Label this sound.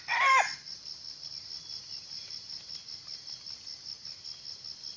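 junglefowl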